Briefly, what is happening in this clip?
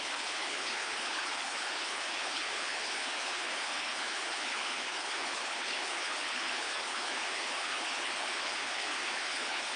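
Heavy rain pouring steadily onto standing floodwater, a constant even hiss without letup.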